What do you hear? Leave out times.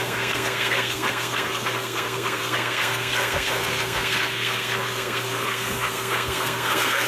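Dog grooming blower dryer running steadily, air rushing from its hose nozzle onto a wet dog's coat over a constant low motor hum.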